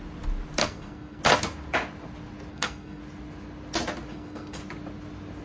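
Sharp plastic clicks and knocks at irregular intervals, about eight in all with a close pair the loudest, as the plastic rear cover of a Lenovo IdeaCentre 510s all-in-one PC is unclipped and lifted off.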